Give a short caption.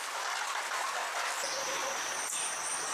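Wet cloud-forest ambience: a steady patter of rain and dripping water with many small ticks.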